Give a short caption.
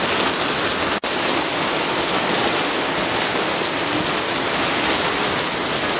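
Steady rain, a dense, even hiss of falling water.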